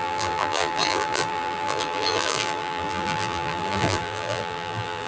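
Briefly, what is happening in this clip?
Portable Copper Chef induction cooktop heating a pan of oil, giving a steady whine.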